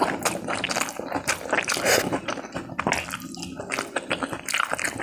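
Close-up chewing and wet mouth sounds of someone eating rice with dal and makhana curry by hand, with the soft squish of fingers mixing the rice on the plate: many short, irregular smacks and clicks.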